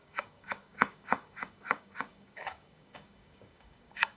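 Soft repeated taps of an ink dauber dabbed against the edge of a small piece of cardboard, about three a second, inking the edge. The tapping pauses briefly a little after three seconds and starts again near the end.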